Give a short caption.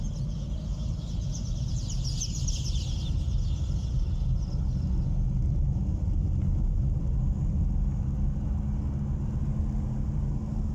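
Car engine running and road rumble heard from inside the cabin while driving slowly.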